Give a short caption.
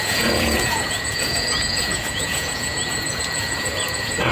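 Outdoor garden ambience: a steady high-pitched whine.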